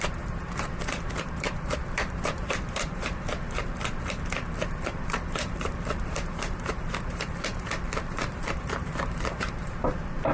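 A deck of tarot cards being shuffled by hand: a quick, even run of light card clicks, about four a second, then two louder knocks near the end.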